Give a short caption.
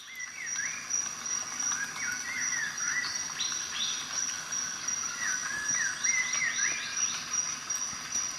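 Birds chirping in quick, varied phrases over a steady high-pitched insect-like trill.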